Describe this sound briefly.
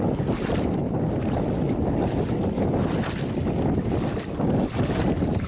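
Heavy wind buffeting the microphone, with water splashing from people wading through shallow sea water beside an outrigger boat.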